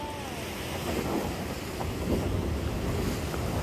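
Wind buffeting the microphone with a heavy, uneven rumble, over the steady wash of sea waves against a breakwater. A short rising-and-falling whistle-like tone sounds right at the start.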